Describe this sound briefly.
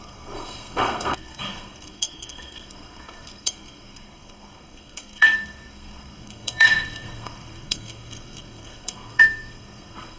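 A metal muddler crushing orange pulp, mint, lemon and sugar in a glass tumbler.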